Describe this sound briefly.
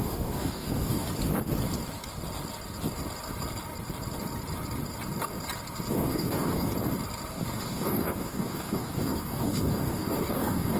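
Wind buffeting a handlebar-mounted GoPro's microphone on a moving bicycle, with road noise and rattles.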